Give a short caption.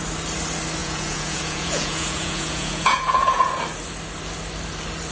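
Sardine pieces sizzling in oil and masala in a frying pan, a steady hiss over a low hum.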